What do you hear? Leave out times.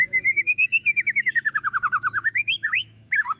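White-rumped shama singing: bursts of fast, sweeping whistled phrases broken by short pauses.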